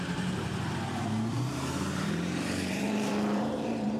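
Modified diesel Ford F-250 pickup accelerating hard, its engine pitch climbing over the first two seconds and then holding. The engine is tuned to over-fuel and 'roll coal', blowing black smoke as it pulls.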